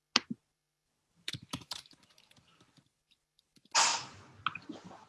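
Scattered clicks of computer keyboard keys, a few taps at a time, with a short soft burst of noise a little after four seconds.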